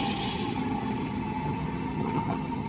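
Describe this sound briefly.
A train running on the rails.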